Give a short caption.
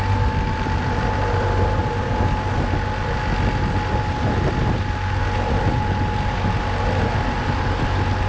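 Motorboat engine running steadily at speed: a deep, constant rumble with a high whine that drifts slightly lower, over a rushing wash of water and wind.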